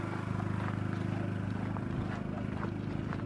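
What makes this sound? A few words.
diesel engine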